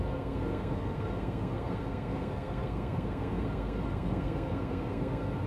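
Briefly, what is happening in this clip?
Steady jet airliner cabin noise in flight: an even rush of engine and airflow noise heard inside the cabin, with a thin steady tone above it.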